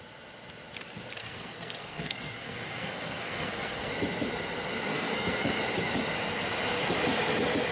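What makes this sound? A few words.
train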